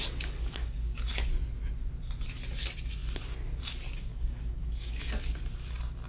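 Pages of an album photo book being turned and handled: soft, scattered paper rustles and swishes over a low steady hum.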